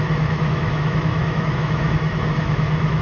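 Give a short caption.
Airbus A321 jet engines at low taxi thrust heard inside the cabin: a steady drone with a strong low hum and no spool-up.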